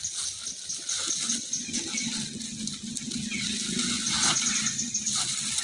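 Outdoor ambience: a steady high-pitched drone with scattered light clicks, and a low hum that swells from about two seconds in until about five seconds in.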